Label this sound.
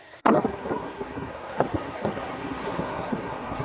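road traffic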